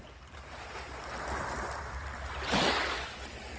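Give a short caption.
Flowing stream water rushing steadily.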